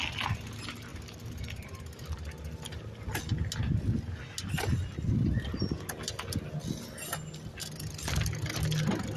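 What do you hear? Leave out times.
Bicycle riding over pavement: irregular rattles, clicks and knocks from the bike and the camera, with low rumbles of wind on the microphone.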